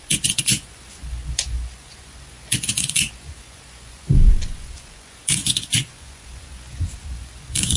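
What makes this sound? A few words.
magnetic balls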